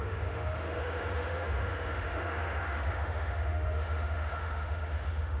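Snowmobile engine running at a steady pace, heard as a droning whine whose pitch wavers slightly as it moves across the field.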